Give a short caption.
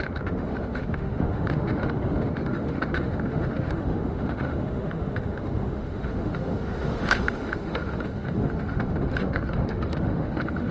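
Wind rushing over the microphone of a camera moving along a road, with scattered clicks and knocks from bumps.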